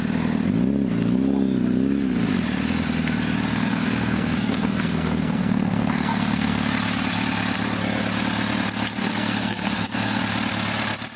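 Honda CBR1000 inline-four motorcycle engine running, revved briefly a few times early on, then settling into a steady idle. A couple of sharp clicks near the end.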